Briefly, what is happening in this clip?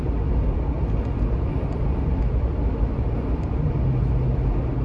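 Steady road and engine noise heard from inside a moving car's cabin, a constant rumble heaviest in the low end.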